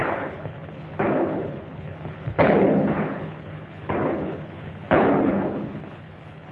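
Gunshots on a 1932 film soundtrack: about six shots, unevenly spaced roughly a second apart, each followed by a long echoing decay, over a steady low hum.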